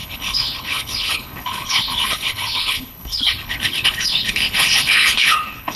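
Metal hand scraper scratching dirt off whitewashed stone steps in a series of short, rasping strokes, with a brief pause midway and the loudest strokes about five seconds in.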